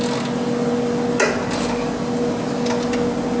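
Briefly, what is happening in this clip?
Hand wrenches clinking and clicking on the nuts and metal frame of a hydraulic pump mount as the nuts are tightened: irregular sharp metallic clicks, one or two at a time, over a steady low hum.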